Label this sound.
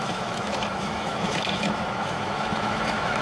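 engine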